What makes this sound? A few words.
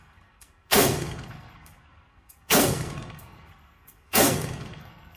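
gunshot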